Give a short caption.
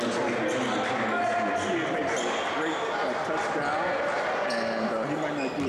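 A basketball bouncing on a hardwood gym floor, with many players' and spectators' voices shouting and talking and a few sharp knocks, echoing in a large gymnasium.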